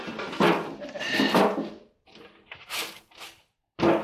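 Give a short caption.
Handling noises off camera.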